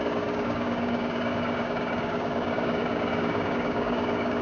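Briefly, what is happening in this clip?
Technicolor 810 8mm film-loop projector running.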